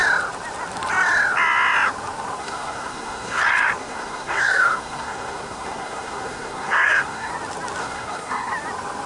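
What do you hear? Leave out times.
A flock of wild birds calling.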